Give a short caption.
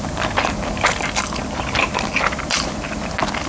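Close-miked chewing of Buldak spicy stir-fried instant noodles, with frequent short wet mouth clicks.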